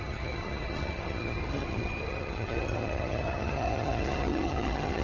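Hong Kong double-decker electric tram running, heard from on board: a steady low rumble with a thin whine rising slowly in pitch, as of the traction motors while the tram picks up speed.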